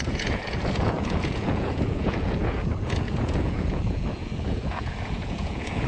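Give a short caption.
Mountain bike descending a dirt trail at speed: wind buffeting the microphone over the rumble of knobby tyres on dirt, with frequent sharp clicks and rattles from the bike over bumps.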